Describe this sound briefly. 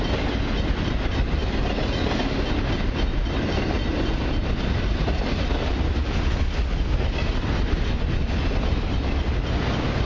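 Autorack freight cars rolling past at close range: a steady rumble with wheels clacking over the rail joints.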